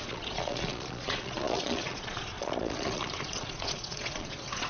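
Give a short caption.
Kitchen tap running into a plastic basin in a metal sink while peeled bamboo shoots are washed in it, water splashing steadily. A few light knocks come from the basin and shoots being handled.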